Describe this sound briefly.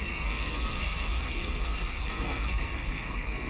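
Wind buffeting the microphone over a low, steady wash of sea water against a kayak hull.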